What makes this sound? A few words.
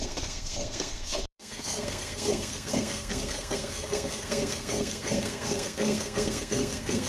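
boiling syrup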